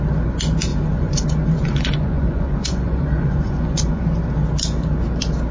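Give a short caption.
Magnetic fidget slider clicking as its plates are slid and snap into the next magnetic position.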